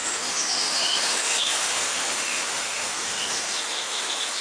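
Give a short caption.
Outdoor birdsong ambience: scattered chirps and short trills from several small birds over a steady hiss.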